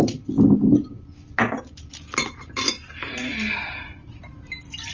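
Clay karwa pots and a steel tumbler knocking and clinking as they are handled and set down on a counter: a string of separate sharp knocks. About three seconds in, a second or so of water pouring.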